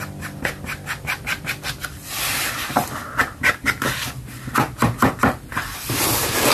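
Quick, irregular taps of an ink dauber dabbing ink along the edge of a journal page, a few per second, with two longer brushing sounds of the applicator or paper.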